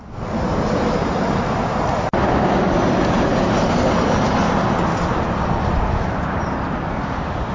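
Steady noise of freeway traffic going by, with a brief break about two seconds in.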